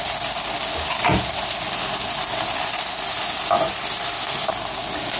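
Bacon, red pepper and spring onion frying in a pan, a steady sizzle that swells in the middle and drops abruptly about four and a half seconds in. A few sharp knocks of a knife chopping basil on a plastic cutting board.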